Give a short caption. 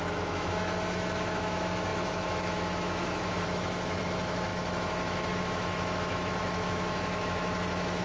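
Band sawmill's engine running steadily at working speed.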